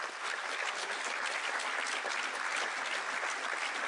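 Audience applauding: dense clapping from many hands that starts suddenly and keeps up steadily.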